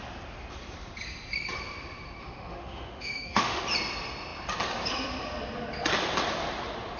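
Badminton rally: rackets hitting a shuttlecock with sharp cracks every second or two, the loudest about three and a half seconds in, with shoes squeaking on the court mat, echoing in a large hall.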